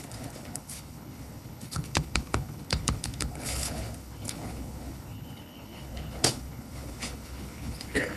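Irregular light clicks and taps from handling the frozen multilayer pipe and thermometer probe, over the low steady hum of the Rothenberger pipe-freezing unit running.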